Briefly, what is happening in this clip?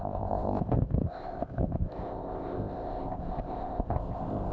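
Churning whitewater washing and splashing over a surfboard-mounted action camera, with wind buffeting the microphone.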